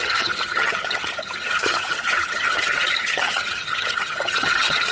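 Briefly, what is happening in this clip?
Hooked smooth-hound shark thrashing at the surface, a run of irregular water splashes.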